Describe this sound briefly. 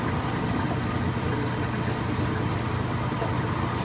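1966 Philco Flex-A-Wash top-loading washing machine in its wash agitation: a steady motor hum with the water and suds churning in the tub.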